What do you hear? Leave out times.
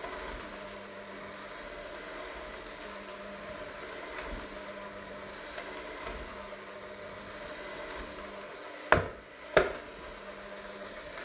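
Electric hand mixer with dough hooks running steadily as it kneads dough in a stainless steel bowl.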